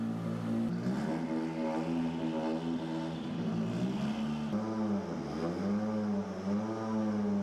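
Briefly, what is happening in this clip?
M-Sport Ford Fiesta Rally2 rally car engine just after starting.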